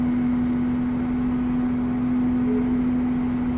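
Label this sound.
truck engine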